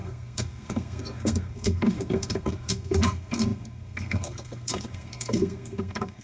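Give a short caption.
Phillips screwdriver unscrewing screws from a refrigerator's plastic back panel: irregular clicks and taps of the metal bit against the screws and plastic, over a steady low hum.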